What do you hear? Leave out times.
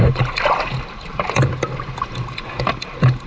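Seawater splashing and sloshing close by, with scattered short, sharp splashes.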